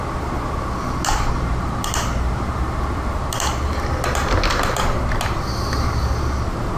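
Scattered clicks of a computer mouse and keyboard: a few single clicks and a quick cluster about four seconds in, over a low steady hum.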